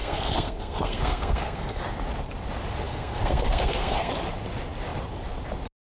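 Handling noise from a spinning rod and reel held close to the microphone: irregular knocks and clicks over a low rumble of wind, cutting off suddenly near the end.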